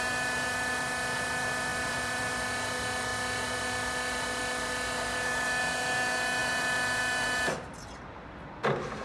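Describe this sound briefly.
LeBlond Regal servo shift engine lathe.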